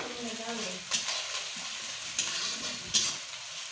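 Onions and spices sizzling in a black iron kadai while a metal spatula stirs and scrapes the pan. Sharp scrapes stand out about a second in, at about two and a half seconds, and at about three seconds.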